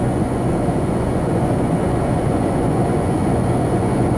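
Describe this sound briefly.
Low, dense rumbling drone that swells slowly, with a thin steady high whine above it: a dark ambient horror soundtrack bed.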